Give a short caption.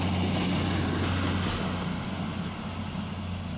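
A PESA SA133 diesel railbus approaching, passing close by and pulling away.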